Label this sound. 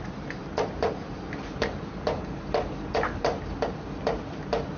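chalk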